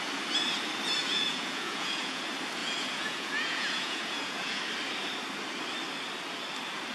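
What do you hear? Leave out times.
Steady rushing background noise.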